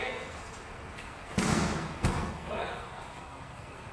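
Two hard strikes, a double right knee, landing on Muay Thai pads in quick succession, the two smacks about two-thirds of a second apart.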